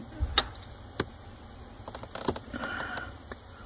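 Light handling noise: a few scattered clicks and small knocks as a telescoping inspection mirror is moved into position under a car's dashboard.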